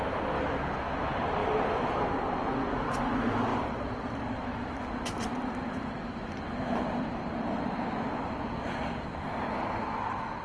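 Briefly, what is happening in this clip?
Road traffic: cars driving past on the road, several passes swelling and fading.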